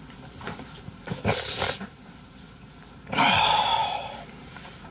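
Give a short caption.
Scattered light clicks and taps.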